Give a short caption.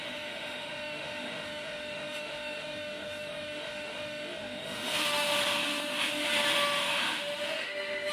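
Homemade wooden-box leaf shredder running with a steady motor hum.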